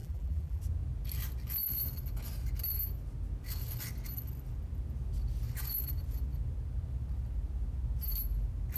Sound effects > Objects / House appliances
rolling thin nails individually on cold floor
Rolling thin nails individually on a cold floor. Recorded with Zoom H2.
cold, floor, nail, rolling, thin